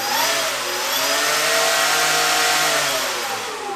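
Twin Dualsky brushless electric motors and propellers of an RC Twin Otter model running forward under throttle. The whine climbs in pitch at the start, holds steady for a couple of seconds, then falls away from about three seconds in as the throttle is eased back.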